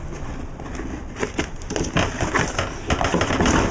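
Cardboard product box being opened and handled by hand: scattered rustles, scrapes and small knocks of cardboard and the parts inside, the loudest knock near the end.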